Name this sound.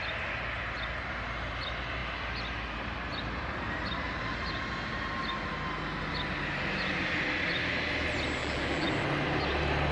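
jet engine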